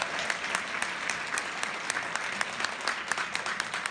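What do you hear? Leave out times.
Audience applauding in a concert hall.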